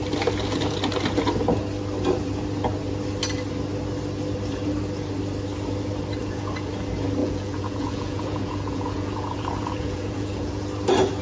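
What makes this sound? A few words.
spoon stirring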